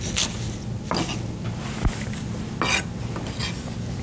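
A few faint, irregular knife taps on a wooden cutting board as fresh parsley is rough-chopped, over near-silent room tone.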